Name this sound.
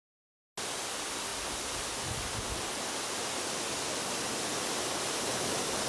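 waterfall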